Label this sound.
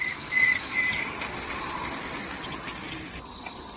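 model steam locomotive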